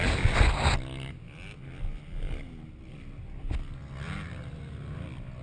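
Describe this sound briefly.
Motocross dirt bike engines revving up and down as riders pass on the track.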